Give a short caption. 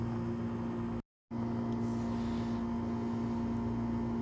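Steady background hum of the voice recording, holding a few steady low tones.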